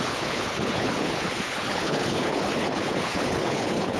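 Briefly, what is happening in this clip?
Choppy ocean surf breaking and washing across a flat rock shelf: a steady rushing of water, with wind buffeting the microphone.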